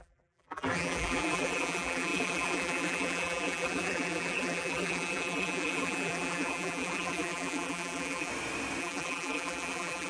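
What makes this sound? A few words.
blender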